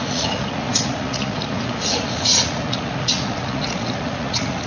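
Noodles being slurped and chewed off chopsticks: about half a dozen short wet slurps, the loudest about halfway through, over a steady low hum.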